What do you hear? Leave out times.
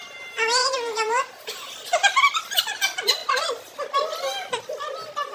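People talking and laughing.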